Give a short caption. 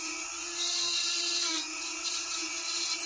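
Small handheld rotary tool spinning a wire brush bit, its motor whining steadily, with scratchy bursts as the brush scrubs the fence energizer's terminals and spark gap.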